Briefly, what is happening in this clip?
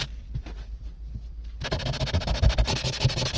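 Steel caliper beam being sanded by hand with sandpaper to take off rust: fast back-and-forth rubbing strokes in several long bouts, with short pauses between them.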